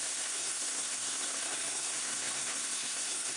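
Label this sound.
drill press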